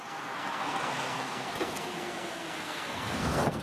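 Cars driving: a steady rushing noise with a deeper rumble swelling near the end.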